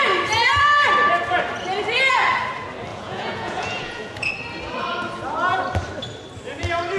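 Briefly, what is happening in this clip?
A handball bouncing on a sports-hall floor during play, under many voices shouting and calling at once, echoing in the large hall.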